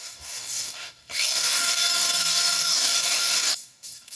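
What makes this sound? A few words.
drill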